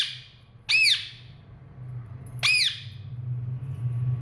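Indian ringneck parakeet giving three loud, short squawks, each rising and then falling in pitch: two in quick succession, then a third about two seconds later.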